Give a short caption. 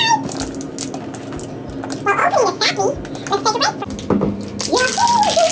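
A woman's voice in short, wordless exclamations while she struggles with the screw lid of a plastic protein-powder tub, with small plastic clicks and rattles from the lid between them.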